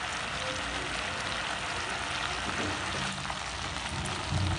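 Butter simmering in a pan into ghee, sizzling and bubbling steadily as the ghee separates from the milk solids.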